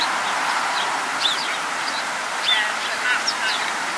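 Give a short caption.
Outdoor ambience.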